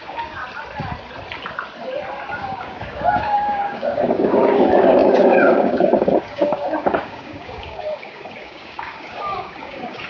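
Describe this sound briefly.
Water splashing and lapping in a swimming pool, with children's voices in the background.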